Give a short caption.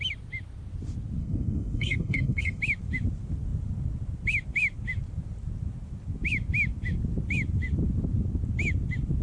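Wigeon whistling.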